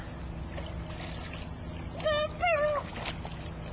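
A young child's voice giving two short, high-pitched squeals a little past halfway through, over a steady low hum.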